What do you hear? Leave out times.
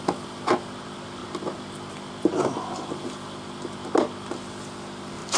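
Scattered clicks and light knocks of hands handling hoses and a tap among potted tomato plants, irregular.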